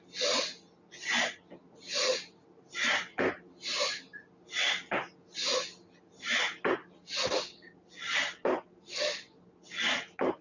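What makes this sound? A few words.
arm swing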